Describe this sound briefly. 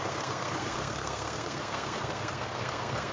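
A procession of vintage tractors, among them grey Fergusons, blue Fordsons and red Massey Fergusons, drives past one after another, their engines running and knocking steadily as each one passes close by.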